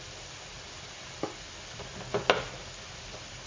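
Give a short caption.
Sliced red onion and chopped garlic sizzling in hot oil in a nonstick frying pan, with scattered sharp pops from the spattering oil.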